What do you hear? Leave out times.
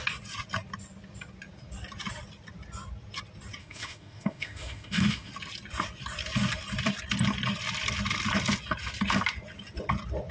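Syrian hamsters scrabbling about a clear plastic tub and rustling through wood-shaving bedding: faint, irregular scratches and small clicks coming in loose clusters.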